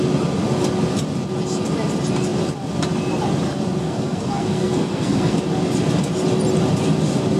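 Cabin noise inside an Airbus A320-232 taxiing slowly: a steady rumble from its IAE V2500 engines and the airflow, with a faint steady tone that comes and goes.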